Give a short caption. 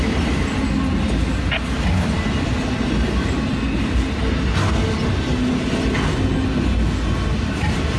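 Freight locomotive air horn sounding three chord blasts.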